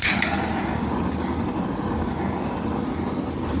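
Small handheld butane torch being lit: a sharp igniter click, a second smaller click just after, then the flame hissing steadily as it is played over wet poured acrylic paint to bring up cells.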